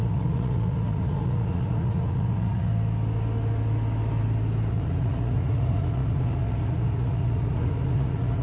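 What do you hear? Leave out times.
Tractor diesel engine running at a steady working speed while pulling a round baler through hay windrows, a constant drone heard close up from the tractor.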